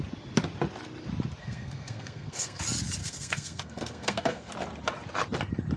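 Plastic body shell of a Tamiya CC01 Toyota Hilux RC truck being lowered and pressed onto its chassis by hand: scattered clicks and knocks with a brief scratchy rustle about three seconds in. The sharpest clicks come near the end.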